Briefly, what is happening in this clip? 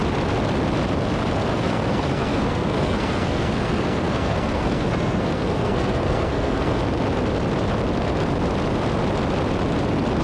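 Biplane in flight: loud, steady airflow rushing over the microphone, mixed with the drone of the engine and propeller.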